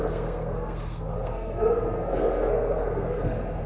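Shelter kennel background: dogs vocalizing faintly over a steady low hum, with a slightly louder call about two seconds in.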